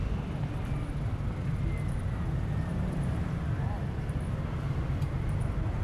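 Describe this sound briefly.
City street traffic: a steady rumble of cars and motor scooters on the road, with voices of passersby mixed in.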